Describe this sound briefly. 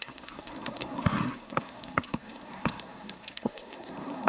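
Underwater sound of a scuba diver's breathing.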